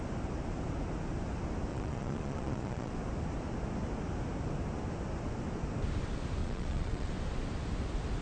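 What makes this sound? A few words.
pink noise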